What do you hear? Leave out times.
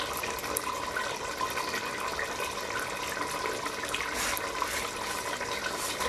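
Chicken curry bubbling in a steel pot on the hob: a steady wet hiss of simmering liquid with small pops and an occasional louder bubble bursting.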